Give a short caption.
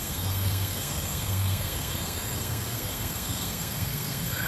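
Outdoor nature ambience: a distant rooster crows a few times and small birds give short, scattered chirps, over a steady hiss and low rumble.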